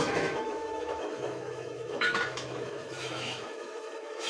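Metal clatter as a pot lid or steel vessel is set down, then a flat steel spatula scraping and knocking in a metal kadai as cooked millet upma is stirred, with sharper clinks about two seconds in and near the end.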